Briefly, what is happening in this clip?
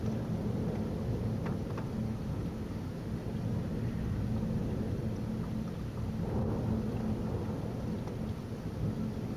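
Thunderstorm.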